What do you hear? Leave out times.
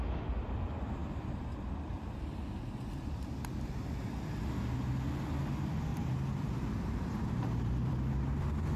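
Road traffic.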